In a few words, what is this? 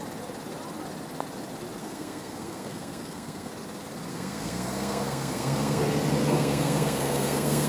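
vehicle engine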